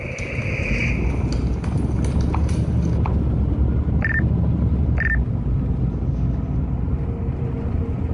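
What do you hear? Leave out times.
Inside a moving city bus: steady rumble of the engine and road noise as the bus drives.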